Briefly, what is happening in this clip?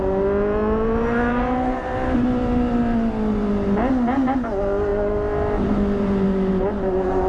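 Kawasaki Z800 inline-four engine and exhaust heard from the rider's seat, revving up and easing off through the gears.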